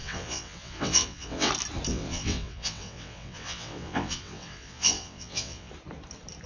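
Light metallic jingling and irregular clicks as a shiba inu walks on a leash over stone tiles: the leash clip and collar hardware rattling, with claws and steps ticking on the stone, loudest about half a second in and again about four and a half seconds in.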